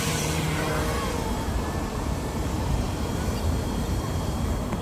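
Small electric RC helicopter flying overhead: a faint, steady whir of its motor and rotor blades, with a low, even hum running through it.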